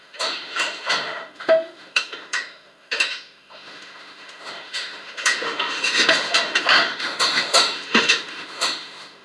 West Loop, Chicago, IL, USA - gate
contact mic recording of chain link fence next door to Baba Pita.
29 November 2014